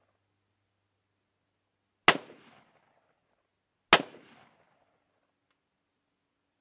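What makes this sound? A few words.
rifle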